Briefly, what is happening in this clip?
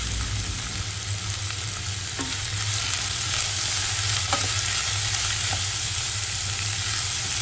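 Chopped onions, ginger and garlic sizzling in hot oil in a stainless steel pan, stirred with a wooden spoon, with a few faint knocks.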